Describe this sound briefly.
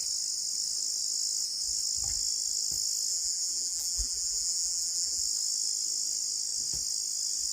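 Steady, high shrill chorus of insects, with a few faint knocks.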